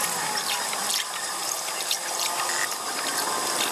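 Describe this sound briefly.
A canoe paddle dipping and water swishing around the boat, over a steady hiss, with scattered short high chirps.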